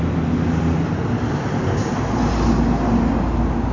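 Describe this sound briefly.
Regional train, a DB class 147 electric locomotive with red double-deck coaches, running over a brick railway viaduct. It makes a steady rolling rumble.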